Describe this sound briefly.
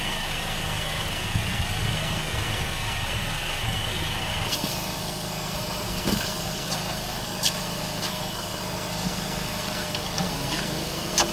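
A vehicle engine idling with a steady low hum, with a few sharp clicks.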